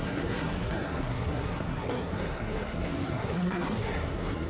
A&W, Calgary, AB, Canada - A&W